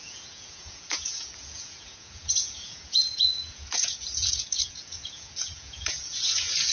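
Mint being picked by hand from a bush: faint rustling of leaves and three sharp snaps of stems breaking. A bird chirps two pairs of short high notes, a few seconds apart.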